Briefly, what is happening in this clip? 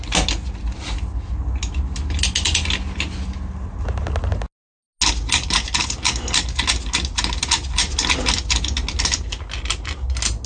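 Metal tool clicks and clinks as spark plugs are taken out of a UAZ 469 engine.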